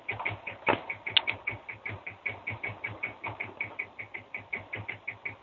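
Small pulse-type magnet motor running, giving off faint, even ticks at about eight a second, with a couple of sharper clicks between a half and one seconds in.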